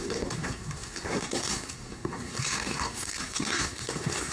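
Clear plastic shrink wrap crinkling as it is cut and pulled off a cardboard box: irregular crackles, the loudest about one and a half seconds in and again later on.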